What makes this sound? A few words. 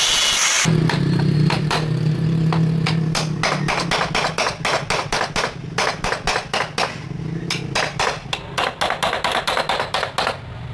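angle grinder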